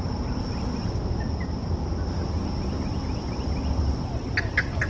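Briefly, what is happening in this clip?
Marsh ambience: a steady high insect drone over a low rumble.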